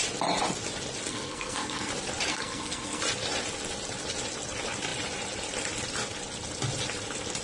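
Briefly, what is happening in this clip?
Sauce simmering in a frying pan of chicken and mixed vegetables, a steady bubbling hiss as the juices cook down.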